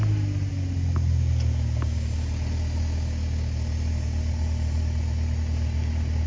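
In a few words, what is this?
engine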